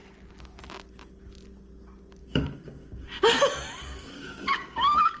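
Room quiet with faint small clicks, then a single sharp knock about two and a half seconds in, followed by a burst of a woman's laughter and a short high-pitched voice near the end.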